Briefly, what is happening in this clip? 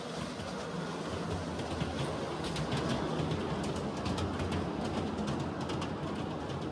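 Ride-on miniature railway train running along its narrow-gauge track, wheels rattling and clicking on the rails.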